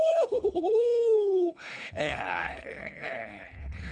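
A man's voice making a long ghostly 'wooo', rising and then slowly falling in pitch. It is followed, about two seconds in, by a chuckling laugh.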